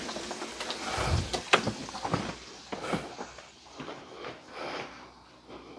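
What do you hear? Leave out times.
Chicken cutlets frying in oil in a skillet, a quiet uneven sizzle with scattered crackles and spits.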